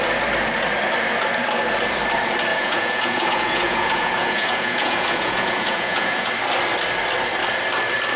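Sanches Blanes metal shaper running: a steady motor whine under a busy mechanical clatter of gearing and ram strokes, which stops about eight seconds in, leaving an even hiss.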